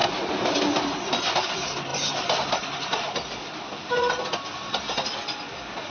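Pakistan Railways passenger train, its diesel locomotive and coaches rolling past along the platform as it pulls into the station, wheels clicking steadily over the rail joints. A brief high tone cuts in about four seconds in.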